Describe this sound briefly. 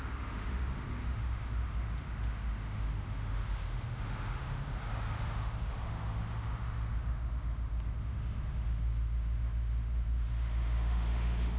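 Road traffic on a city street: cars going by with engine and tyre noise.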